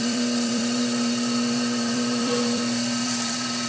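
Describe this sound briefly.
Electric potter's wheel running with a steady motor hum while wet hands press and slide on the spinning clay to center it, adding a watery swish.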